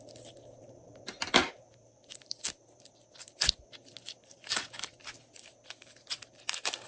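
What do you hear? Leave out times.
Plastic piping bags of glossy slime crinkling and tearing as they are opened by hand, with the slime squishing and clicking as it is squeezed out and stretched.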